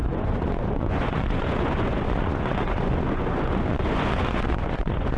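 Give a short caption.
Wind blowing hard across the microphone: a loud, steady rushing noise with no let-up.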